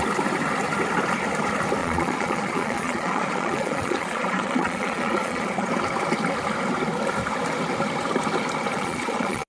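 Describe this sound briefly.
Running water rushing steadily, a continuous even noise.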